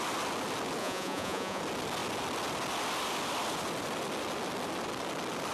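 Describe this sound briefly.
Freefall wind rushing over the microphone of a skydiver's camera: a loud, steady rush of noise.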